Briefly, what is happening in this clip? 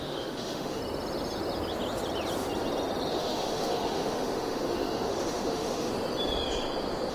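Woodland ambience.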